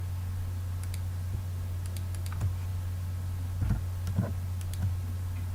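Scattered clicks of a computer keyboard and mouse, a dozen or so at irregular intervals, as keys are pressed and the mouse is clicked to move a mesh, over a steady low electrical hum.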